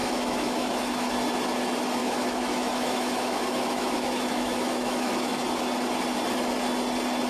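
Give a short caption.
Silvercrest robot vacuum cleaner running steadily as it sweeps a laminate floor: a constant motor hum with a low steady whine.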